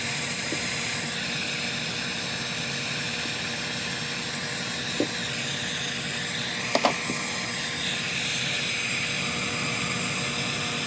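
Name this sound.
heat gun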